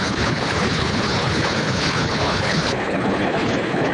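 Muddy flash-flood water rushing hard, a steady, continuous rush. About three seconds in it cuts to a different steady rushing noise.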